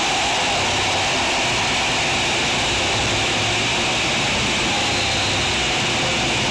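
A packed stadium crowd cheering steadily, loud enough to overload the microphone into a dense, distorted wash of noise.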